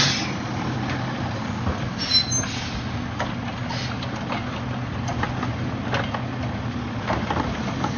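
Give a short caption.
Autocar garbage truck with a Heil Multitask body: the engine runs high.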